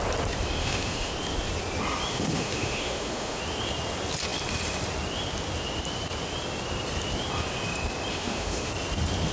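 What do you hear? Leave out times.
Occasional knocks and scrapes of a stick working the hot coals in a smoking earth-oven pit, over a continuous run of short, high chirping calls.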